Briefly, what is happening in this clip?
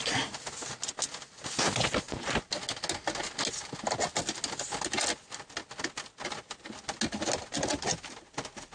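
Small screwdriver driving screws back into the stereo mounting in a car dashboard: irregular small clicks, scrapes and rattles of metal against plastic.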